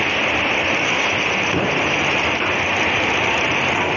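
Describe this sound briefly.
Log debarking machine and chain log conveyor running, a steady, dense mechanical din with no pauses.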